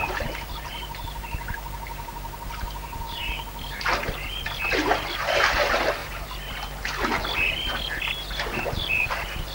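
Soft splashes of river water stirred by hand, the longest about five and a half seconds in, with short bird chirps throughout.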